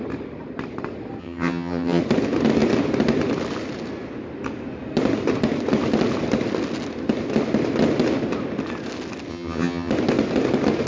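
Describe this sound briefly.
Fireworks display going off.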